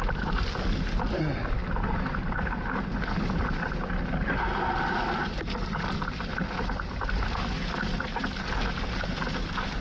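Mountain bike ridden fast over a muddy dirt singletrack: steady tyre rumble on the wet ground with continual rattling and clicking from the bike and chain, and wind rumble on the microphone.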